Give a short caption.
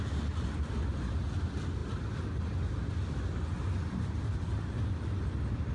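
CSX freight train of tank cars rolling past: a steady rumble of wheels on rail with clicking over the rail joints.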